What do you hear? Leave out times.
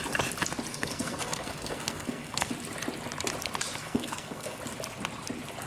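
Oxyhydrogen (HHO) gas from a 354-plate electrolysis generator, with all its cells switched on, bubbling hard out of its output hose into water: a steady fizzing with many small pops. A few knocks of handling come through as the camera is set on a tripod.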